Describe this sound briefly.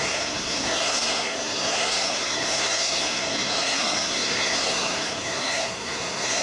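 Double-stack intermodal freight train's container well cars rolling past close by at speed, wheels clattering rhythmically over rail joints, with a steady metallic wheel squeal running under the clatter.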